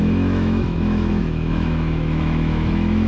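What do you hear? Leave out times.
ATV engine running under way, its pitch rising and falling with the throttle.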